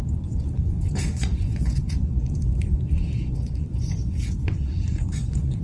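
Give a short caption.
Wet mouth sounds of biting and chewing a sauced chicken wing, with scattered short clicks and smacks.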